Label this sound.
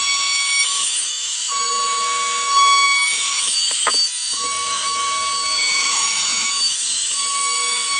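table saw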